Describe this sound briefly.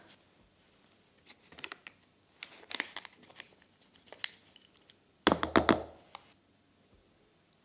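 Plastic measuring spoon knocking and clicking against a plastic tub, with a spice sachet crinkling as spice powders are tipped onto flour. The sound comes in short clusters of clicks and rustles.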